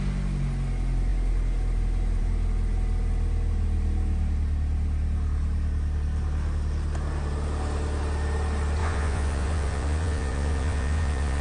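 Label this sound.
car engine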